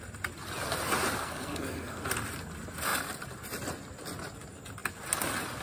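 Cacao leaves and branches rustling as they are pulled and worked by hand during pruning, in uneven swells, with a few short sharp clicks: once about half a second in and twice a little past the middle.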